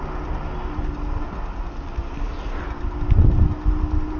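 Wind rushing over the microphone of a Teverun Blade GT II electric scooter being ridden, with a steady hum under it. A louder gust or bump comes about three seconds in.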